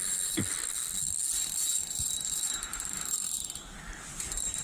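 Carp fishing reel clicking rapidly as a hooked mirror carp is played toward the landing net.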